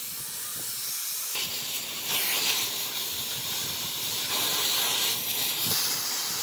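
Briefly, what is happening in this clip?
A pressurised jet hissing steadily.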